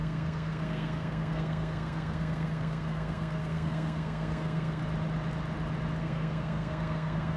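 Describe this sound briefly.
Steady rumble of road traffic on a viaduct overhead, with a constant low hum running through it.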